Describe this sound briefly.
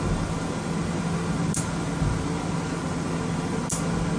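Small magnet balls snapping together.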